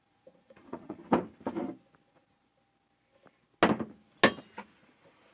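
Enamelware tea kettle being handled: its folding metal handle clatters on its pivot, then knocks sharply twice, about half a second apart, against the enamelled steel body about three and a half seconds in.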